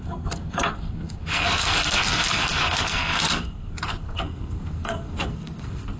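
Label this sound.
impact wrench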